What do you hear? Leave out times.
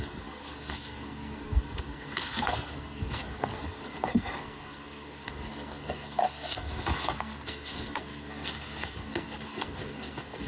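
Pages of a paperback coloring book being turned and handled.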